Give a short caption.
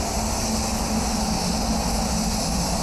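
Steady rushing air in an automotive spray booth: the booth's extraction fans with the hiss of a compressed-air spray gun laying primer on the car.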